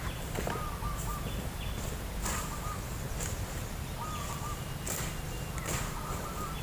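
Three sharp knocks or thwacks in the second half, a little under a second apart. Faint short bird calls repeat throughout.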